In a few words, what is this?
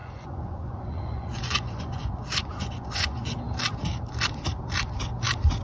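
propane torch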